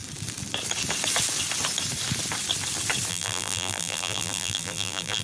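Insects and chopped green onion sizzling in hot oil in a frying pan, with chopsticks stirring and clicking against the pan from about half a second in.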